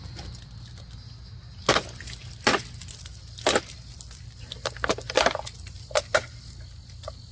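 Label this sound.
knife cutting plastic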